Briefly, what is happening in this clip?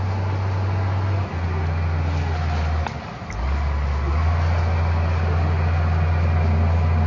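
A steady low engine hum from a motor vehicle, its pitch stepping up or down a few times.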